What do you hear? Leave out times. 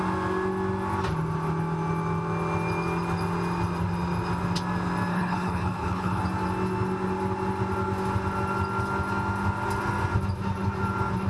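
Renault Clio Cup race car's engine heard from inside the cabin, held at high revs on the throttle with a few shifts in pitch.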